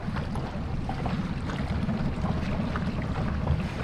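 Wind buffeting the microphone in a steady, low fluttering rumble, with light splashes and drips of water around a kayak on calm water.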